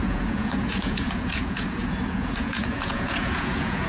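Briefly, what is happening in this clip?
Deck of tarot cards being shuffled by hand: a quick, irregular run of soft card flicks and taps as the cards slide and drop into the pack.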